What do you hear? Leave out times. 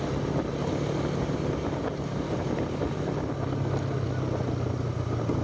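Motorcycle engine running steadily at cruising speed, with wind and road noise on the mounted microphone.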